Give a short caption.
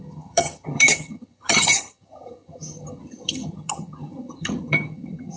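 Metal spoon and fork clinking and scraping on a plate while eating, with about eight sharp clinks.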